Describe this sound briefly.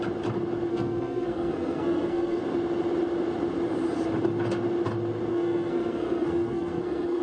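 A Kobelco SK235SR zero tail swing excavator's diesel engine runs with a steady whine while its quick coupler releases one bucket and picks up another.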